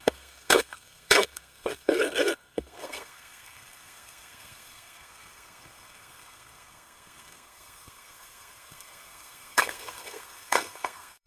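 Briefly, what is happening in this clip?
Chilli sauce sizzling in a metal wok, a steady hiss, with a metal spatula scraping and clinking against the pan in short clusters of strokes several times.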